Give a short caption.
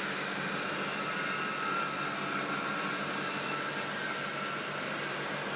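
Castel CNC horizontal boring mill with a 130 mm spindle, running: a steady machine whir and hiss with a low hum underneath.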